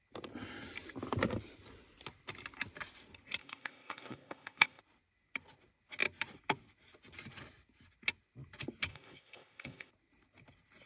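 Hands and tools working at a car's gas pedal mount under the dashboard: scattered sharp metallic clicks and clinks with rustling and scraping, loudest in the first second or two.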